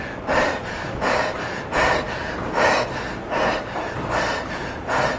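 A man breathing hard and gasping, one loud breath a little less than once a second, as he recovers from a near-all-out treadmill sprint repetition in low-oxygen air equivalent to about 3,000 m altitude.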